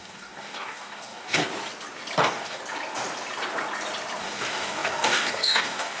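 Water running and splashing while a large gutted fish is washed and handled, with a couple of sharp knocks about one and a half and two and a half seconds in and a few lighter clatters near the end.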